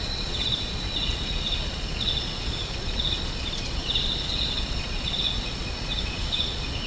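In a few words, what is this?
insects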